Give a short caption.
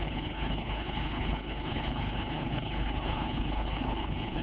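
Home-made mud-motor outboard engine running steadily, pushing a boat.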